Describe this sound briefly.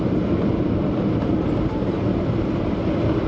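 Cabin noise of a Boeing 737-900ER taxiing, heard from a window seat: a steady rumble and drone from its CFM56 engines at taxi power and the airliner rolling along the taxiway.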